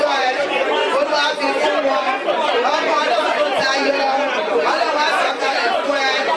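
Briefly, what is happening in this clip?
Several people praying aloud at once in overlapping voices, with a woman's voice amplified through a microphone among them.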